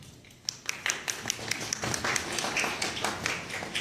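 A small group of people clapping by hand, starting a little under a second in: sharp, irregular, scattered claps.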